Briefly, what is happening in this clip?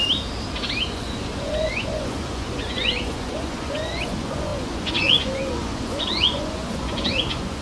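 Birds chirping in the evening.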